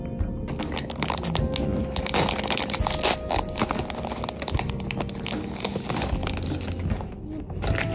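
An individual snack wrapper being torn open and crinkled by hand, a run of sharp crackles and rustles that is loudest about two and a half seconds in. It is the single wrapper of a small sweet potato biscuit.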